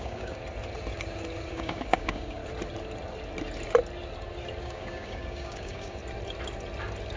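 Saltwater aquarium's filter and pump circulating water with a steady trickle and hum. Over it come a few light clicks and taps as a plastic screw lid is twisted off a jar, the sharpest about four seconds in.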